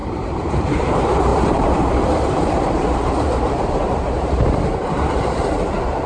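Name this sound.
train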